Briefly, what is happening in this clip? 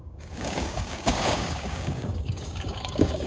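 Water trickling from the spigot of a blue plastic water jug.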